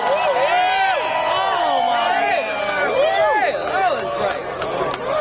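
Crowd of spectators cheering and shouting, many voices rising and falling over one another.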